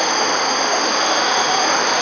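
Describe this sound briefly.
Steady chorus of insects, a shrill drone at several high pitches, over an even background hiss, with a few faint short bird chirps.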